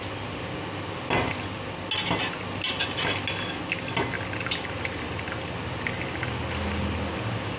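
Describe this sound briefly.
Metal spoon clinking and scraping against a stainless steel saucepan as cooked minced pork is held back and its cooking liquid is drained off into a bowl, with a thin trickle of liquid.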